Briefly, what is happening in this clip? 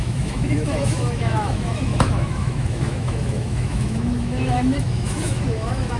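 Warehouse store ambience: a steady low hum under scattered distant shoppers' voices, with a few light clicks and clatters.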